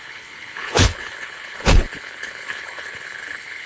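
Two loud, sudden hits about a second apart, over a steady hiss with a thin high whine.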